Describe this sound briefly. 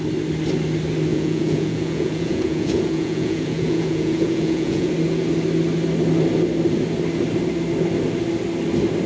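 Electric multiple unit running slowly out of the station, heard from inside its rear cab: a steady electric hum over rumbling wheel and rail noise, with occasional clicks as the wheels cross points and rail joints.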